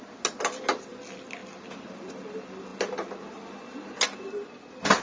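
Metal ladle clinking against the side of a stainless steel saucepan of boiling wontons: a handful of sharp taps, irregularly spaced, the loudest near the end, over a steady hum.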